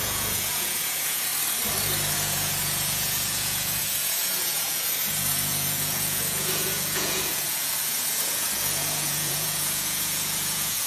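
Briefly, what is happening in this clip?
YS6A-V electric steam cleaner jetting steam from its hand wand with a steady hiss.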